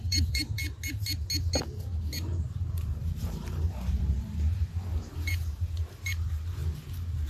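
Metal detector giving a rapid, even run of short beeps, about four or five a second, over a target; the run stops about two and a half seconds in and two more single beeps follow later. A low steady hum runs underneath.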